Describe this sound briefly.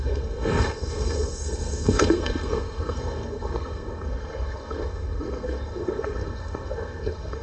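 Two casts with a spinning rod.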